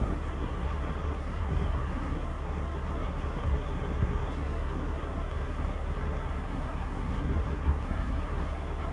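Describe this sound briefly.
Truck engine running steadily, driving the hydraulics of a Fassi F660 knuckle-boom crane as its folded boom is raised, with a steady hydraulic whine over the low engine rumble.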